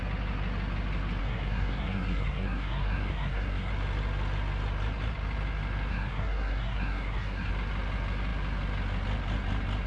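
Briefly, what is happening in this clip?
Diesel Chevrolet Silverado pickup idling.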